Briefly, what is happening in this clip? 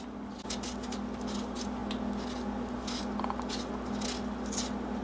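Knife blade scraping and cutting the skin off a raw potato by hand: a run of short, irregular scratchy strokes over a steady low hum.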